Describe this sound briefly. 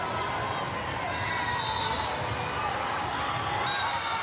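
Indoor volleyball play: the ball being hit and bouncing on the court floor amid a constant din of players' and spectators' voices.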